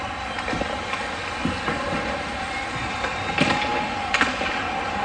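Ice hockey rink ambience: a steady arena hum with a few sharp clacks, two of them close together a little past the middle.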